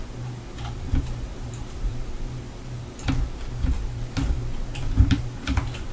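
Computer mouse clicking: a handful of separate, irregular clicks while hair strokes are painted and the view is turned, over a low steady electrical hum.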